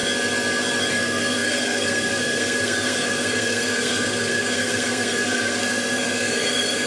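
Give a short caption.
Air compressor running steadily, feeding air to lifting cushions as they inflate under an overturned army truck body: a constant hum with a high whine over it.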